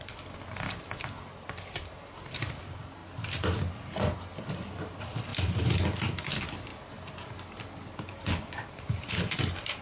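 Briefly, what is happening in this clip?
Plastic K'nex rods and connectors clicking and rattling as they are handled and fitted together by hand: scattered sharp clicks with a few louder snaps, and short spells of rustling handling in between.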